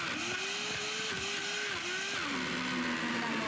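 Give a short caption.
A 1,400-watt, two-and-a-quarter-horsepower blender running at full speed, crushing frozen strawberries with skim milk into sorbet.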